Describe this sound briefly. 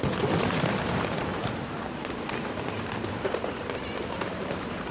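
Fireworks bursting some way off, out of sight behind buildings: a few separate booms.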